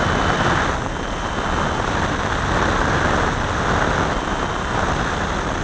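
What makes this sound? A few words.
model airplane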